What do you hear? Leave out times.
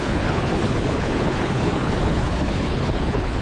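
Wind buffeting the microphone of a camera aboard a moving boat: a steady, low rushing noise that does not let up.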